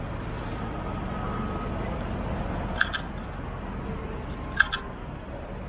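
A city tram approaching along street track amid road traffic, a steady low rumble, with two sharp clicks, one about three seconds in and one near five seconds.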